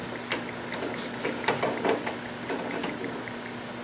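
Watts hydronic manifold flow indicator being unscrewed by hand from the stainless steel manifold: faint, irregular light clicks and ticks as its threads turn and it comes free.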